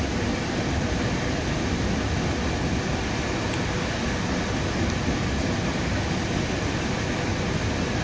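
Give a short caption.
Steady running noise of a commuter train at speed, heard from inside a passenger coach: the wheels rolling on the rails and the car body rumbling, with a few faint clicks.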